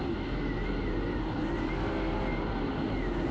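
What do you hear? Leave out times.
Dirt-track race car engine running hard and steady at racing speed, loud throughout.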